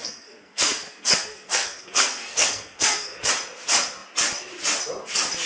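A cat sneezing over and over in a rapid fit: about a dozen short, sharp sneezes at a little over two a second, starting about half a second in.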